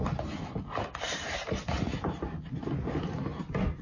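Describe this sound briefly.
Pages of a large hardcover picture book being turned by hand: paper rustling and sliding.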